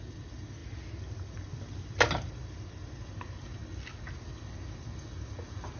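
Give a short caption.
Wooden spoon stirring masala and raw chicken pieces in an aluminium pressure cooker over a soft, steady sound of the paste cooking, with small knocks of the spoon against the pot.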